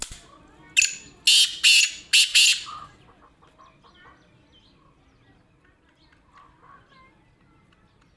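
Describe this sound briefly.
Black francolin calling: two loud bouts, each a quick run of four or five short notes.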